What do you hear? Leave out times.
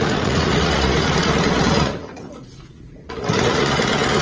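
Domestic sewing machine running at a steady speed in two runs.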